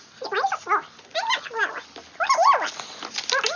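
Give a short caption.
Children's high-pitched voices in several short wordless vocal bursts, with paper crinkling as dough is pressed and worked on sheets of paper.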